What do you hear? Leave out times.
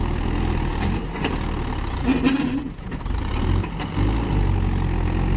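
Mahindra Yuvo 415 DI tractor's diesel engine running hard under load as it strains to pull a trailer bogged in mud.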